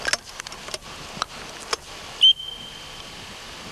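Several sharp metallic clicks of a break-action shotgun being opened and reloaded between shots, then, about two and a half seconds in, one short, loud, high whistle note that trails off faintly.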